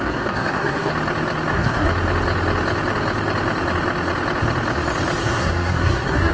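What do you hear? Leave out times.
Scania R620's V8 diesel engine idling steadily.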